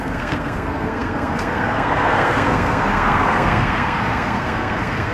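Steady city street traffic noise, with a car passing on the road that swells in the middle and fades again.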